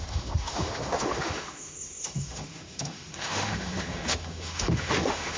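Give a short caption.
Irregular knocks and bumps against a fishing boat, with water sloshing, as a hooked striped bass is worked in to the boat.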